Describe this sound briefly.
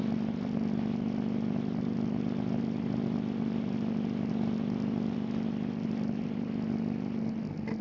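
Motorcycle engine running at a steady cruising speed, with wind and road noise.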